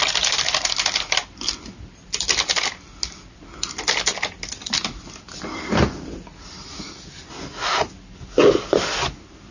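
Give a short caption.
Scattered clicks, taps and rustling of small objects being handled close to the microphone.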